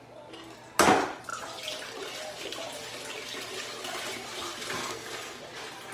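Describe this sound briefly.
Hands splashing and sloshing in a bucket of Star San sanitizer solution while fishing out equipment.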